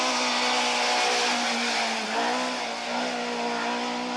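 Audi 50 race car's four-cylinder engine running hard at high revs, holding a steady note with a short dip in pitch a little over two seconds in, over a steady hiss.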